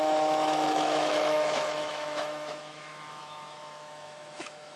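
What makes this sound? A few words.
model airplane motor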